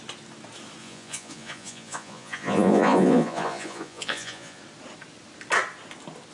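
Lhasa Apso growling once, low and short, about two and a half seconds in, a food-guarding growl over its pizza. Small scattered clicks of the dog eating run around it, and one sharp click comes about five and a half seconds in.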